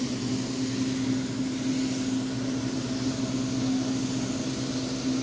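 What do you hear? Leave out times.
Zipper SS Super Spinner rotary extraction wand working over carpet on a truckmount carpet-cleaning system: a steady machine hum of constant pitch under a continuous rush of vacuum suction, with no let-up.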